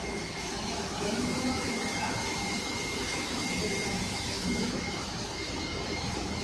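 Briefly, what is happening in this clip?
Goldfist automatic carpet washing machine running: a steady machine noise with water spraying onto the carpet and a thin, continuous high whine.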